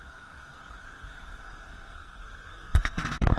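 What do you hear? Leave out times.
Ocean surf surging and churning through a narrow rock channel.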